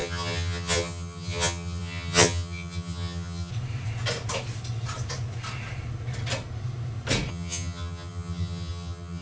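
Irregular clacks and knocks from an incline sliding-board exercise machine as it is worked through its cable handles, about one a second, over a steady low hum.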